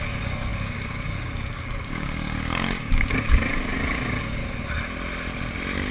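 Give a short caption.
Dirt bike engine running steadily at trail-riding speed, with wind rushing over the mounted camera's microphone.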